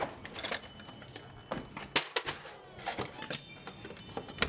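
Brass doorknob turned and rattled on a front door, giving an irregular run of sharp clicks and knocks, with faint high ringing tones. Someone is trying to get the door open.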